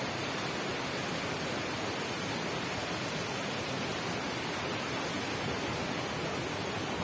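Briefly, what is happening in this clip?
Fast mountain stream rushing over boulders: a steady, unbroken sound of white water.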